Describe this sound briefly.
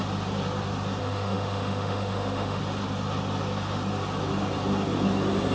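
Several Hotpoint washing machines running a spin-only cycle together.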